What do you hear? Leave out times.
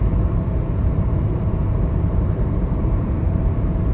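Steady road noise inside a moving car on a highway: tyre and engine noise, heaviest in the low end.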